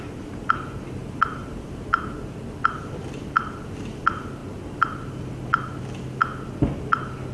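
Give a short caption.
A steady metronome-like tick beat.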